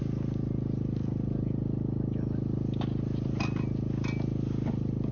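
A steady low engine-like drone, as of a vehicle running, with a few light clicks and ticks in the middle.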